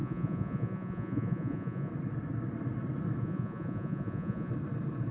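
Wind buffeting an unshielded microphone: a steady low rumble that rises and falls unevenly, with a faint steady hum underneath.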